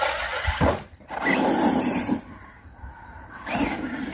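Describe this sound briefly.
Large electric RC cars running on a dirt track, their motors whining up and down in pitch in several waves as they accelerate and slow.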